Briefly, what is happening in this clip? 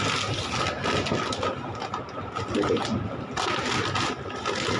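Clear plastic packaging bag crinkling and rustling as a folded suit is pulled out of it by hand.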